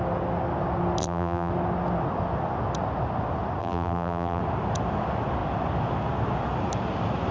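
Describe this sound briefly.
Electric locomotive hauling a container freight train on approach.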